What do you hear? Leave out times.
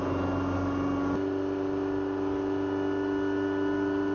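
Yamaha FC27 fishing boat's engine running under way.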